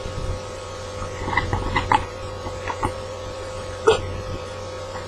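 A man spitting dip tobacco juice into a spit bottle, with one sharp, loud spit about three and a half seconds in after a few faint mouth clicks. A steady electrical hum runs underneath.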